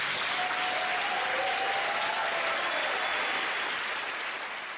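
Audience applauding steadily, easing off slightly near the end and then cut off abruptly.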